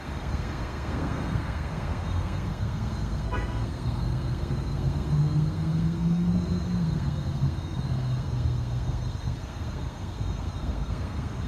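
Low rumble of road vehicles, with a short car-horn beep about three and a half seconds in, followed by a steady engine hum for several seconds.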